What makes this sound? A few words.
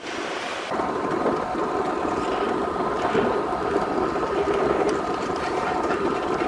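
electric drill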